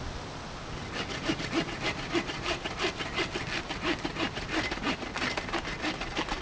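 Hand saw cutting through a piece of wood with quick regular strokes, about three a second, starting a second or so in; a low thump near the end.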